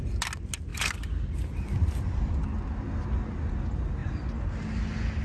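A few sharp clicks about half a second in, over a steady low outdoor rumble.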